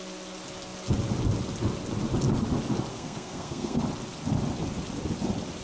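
Thunderstorm ambience: steady rain, then a long rolling thunder rumble that breaks in about half a second in and keeps swelling and ebbing.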